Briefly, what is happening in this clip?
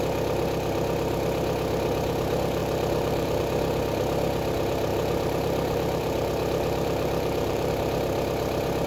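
VW Passat B4 1.9 TDI four-cylinder diesel idling steadily in hard frost shortly after a cold start, running unmuffled because its exhaust system is missing.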